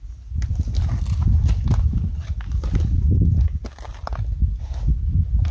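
Footsteps crunching and scuffing over dry, stony ground, a string of irregular clicks and crunches over a low, uneven rumble on the microphone.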